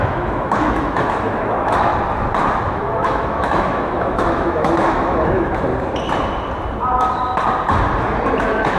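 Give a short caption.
Badminton rackets striking shuttlecocks in rallies on several courts: a run of sharp clicks at irregular intervals, ringing in a large hall.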